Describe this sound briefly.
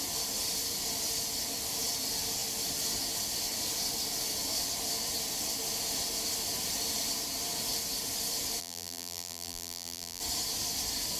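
Steady steam hiss from a standing BR Standard Class 9F 2-10-0 steam locomotive.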